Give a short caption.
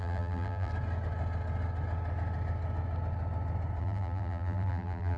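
Tank engine running steadily: a loud, unchanging low drone with a steady higher whine above it.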